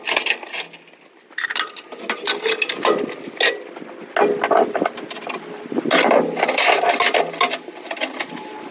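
Steel tie-down chains clinking and clanking in irregular bursts as they are worked tight over a tractor on a trailer deck. There is a short pause about a second in; the loudest clanks come around four and six seconds in, and the clinks grow fainter near the end.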